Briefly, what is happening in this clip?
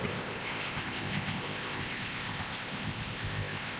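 Model railway trains running on the layout's track, several at once: a steady rattle and rush of small wheels and motors.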